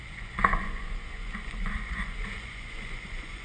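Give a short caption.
Jeep Cherokee XJ engine running at low revs as the off-road rig crawls down a rocky ledge, with knocks and scrapes of its tyres on rock now and then.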